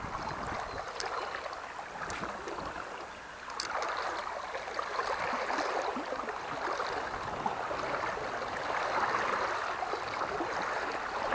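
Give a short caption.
River current gurgling and splashing close by, as water flows around a wading angler's legs, rising and falling unevenly.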